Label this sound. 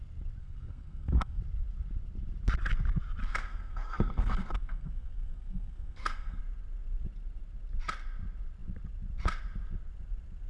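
airsoft gun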